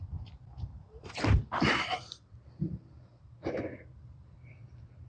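A disc golf drive: light scuffs of the run-up, then a sharp thump and a forceful breathy grunt of effort about one and a half seconds in as the disc is thrown. A shorter, fainter breath follows about three and a half seconds in.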